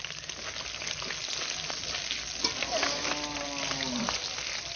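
Fish pieces sizzling steadily in hot refined oil in a metal karai, with small clicks and scrapes from a metal spatula turning them. A faint drawn-out tone rises and falls in the middle.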